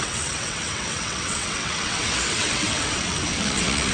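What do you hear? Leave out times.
Light rain falling on a creek, a steady even hiss, with a few faint clicks from fishing tackle being handled.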